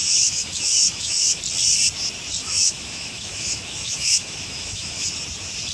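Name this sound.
insects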